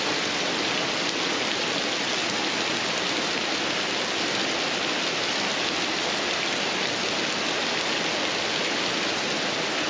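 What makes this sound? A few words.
rain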